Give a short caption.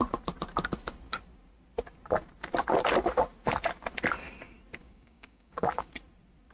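Light, irregular clicks and taps in short clusters, with near-quiet gaps between them.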